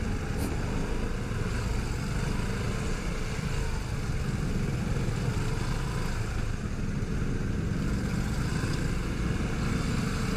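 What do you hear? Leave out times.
Riding sound from a helmet- or bike-mounted action camera on a moving Vespa scooter: steady wind rumble on the microphone with the scooter's engine underneath, its faint whine rising and falling as the rider eases through slow traffic.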